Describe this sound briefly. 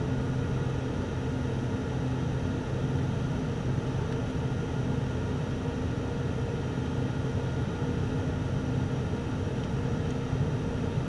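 Steady drone of a turboprop airliner's engines and propellers heard from inside the cabin as it descends to land, a low hum with a few steady tones and no change in pitch.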